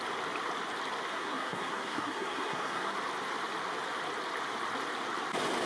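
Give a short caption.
Spring-fed stream flowing, a steady rush of water.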